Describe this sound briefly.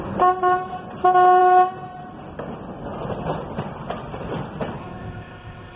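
Diesel railcar set approaching and running past on the track, swelling to a close pass and fading.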